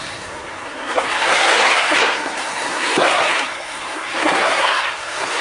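Sea waves breaking and washing, the surf hiss swelling and falling back several times.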